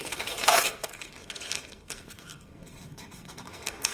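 Blue tape being peeled and torn off glued pieces of foam board: a few scratchy tearing and crinkling sounds in the first two seconds, the loudest about half a second in, followed by faint handling.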